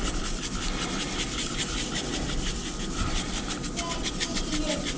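A hand-held spice grinder being twisted over raw fish pieces, giving a steady run of rapid rasping clicks as the seasoning is ground out.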